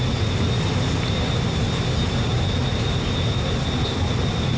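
Steady low hum inside a stationary Alstom Movia R151 metro car, its air-conditioning and onboard equipment running while it waits at the platform, with a faint steady high whine above it.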